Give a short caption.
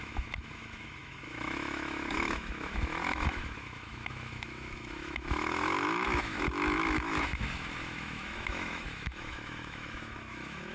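Dirt bike engine revving up and easing off in repeated surges while riding a bumpy dirt trail, with sharp knocks and rattles from the bike jolting over the ground.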